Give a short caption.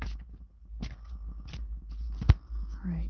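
A tarot deck being shuffled by hand.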